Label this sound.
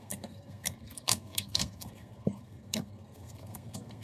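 slime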